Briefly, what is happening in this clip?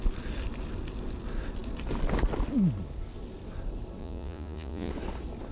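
Wind rumbling on a bike-mounted action camera's microphone while riding, with a motor vehicle going past.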